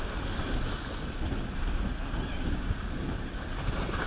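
Wind buffeting the microphone over the wash of sea water against a boat's hull: a steady rushing noise with a low rumble.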